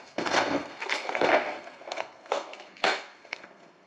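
Cardboard-and-plastic packaging of a gasket rope kit being slit with a utility knife and pulled open: irregular crackling, crinkling and tearing with a few sharp clicks.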